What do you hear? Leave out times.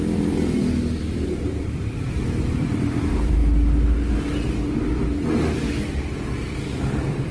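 BMW X5 E53 under way, engine and road noise heard from inside the cabin.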